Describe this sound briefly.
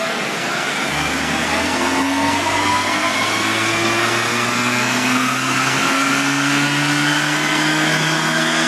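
2012 Mazda MX-5's four-cylinder engine pulled slowly up through its revs on a chassis dynamometer, with a whine that climbs steadily in pitch.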